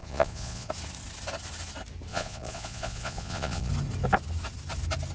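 A cloth towel rubbing along a hatchet's wooden handle, wiping off wood polish that has soaked in. A faint, soft scuffing with a few light taps.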